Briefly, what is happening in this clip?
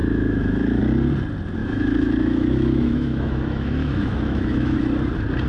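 Off-road vehicle engine running hard as it is ridden.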